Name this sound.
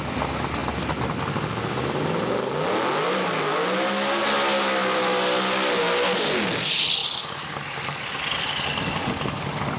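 race car engine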